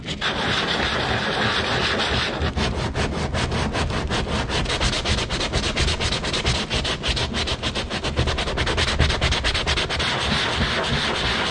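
Hand sanding of a plastic-welded patch on a plastic kayak hull: folded sandpaper scraped rapidly back and forth, a steady run of fast, scratchy strokes as the weld is smoothed down.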